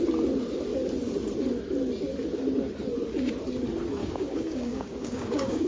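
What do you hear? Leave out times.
Racing pigeons cooing together in a steady, low, overlapping chorus, with a few faint clicks.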